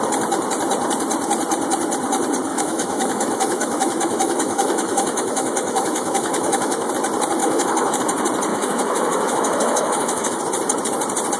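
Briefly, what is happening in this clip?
Miniature ridable steam locomotive running steadily along its track, a continuous, fast mechanical chatter of exhaust and running gear.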